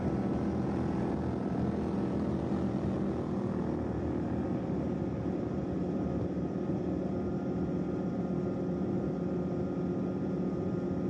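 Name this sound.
boat motor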